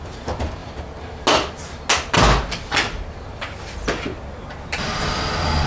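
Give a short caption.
Plastic car-interior sill trim panels being pried up with a plastic trim tool: a series of sharp snaps as the panel clips pop loose.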